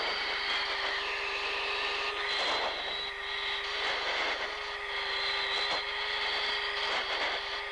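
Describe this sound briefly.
Jet aircraft engine running steadily on approach: a continuous rushing noise with a steady whine and a high-pitched tone held over it.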